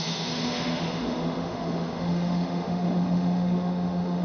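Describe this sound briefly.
Diesel train engine running with a steady low hum.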